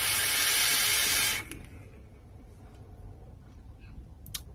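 Mechanical vape mod with a rebuildable dripping atomiser fired and drawn on: a steady hiss of air rushing through the atomiser and over the wetted coil, lasting about a second and a half and then cutting off sharply.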